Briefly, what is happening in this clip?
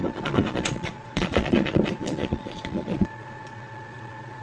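A plastic card scraped firmly over transfer tape on a glass mason jar mug to press the vinyl down.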